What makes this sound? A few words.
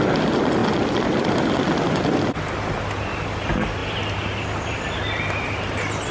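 spork and pot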